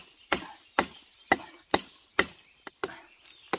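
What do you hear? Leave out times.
A wooden digging stick jabbed again and again into the hard ground at a tree's roots.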